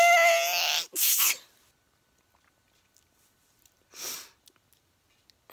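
A woman's sneeze: a loud, high-pitched 'ahh' that rises and holds for about a second, then a sharp hissing 'choo' about a second in. A short faint breath follows about three and a half seconds in.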